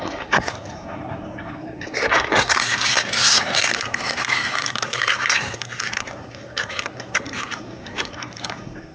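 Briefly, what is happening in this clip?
Dry palm fronds, leaves and twigs rustling and crackling in irregular bursts, with a few sharp snaps.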